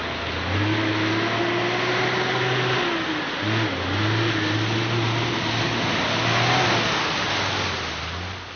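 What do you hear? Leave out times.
Mitsubishi Pajero's engine under way, its revs holding and stepping through the gears, over steady road and wind noise.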